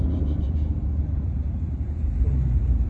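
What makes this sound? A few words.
car engine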